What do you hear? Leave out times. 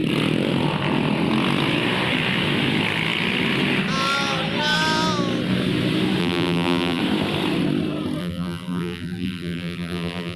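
Small motorcycle engines running loudly and steadily.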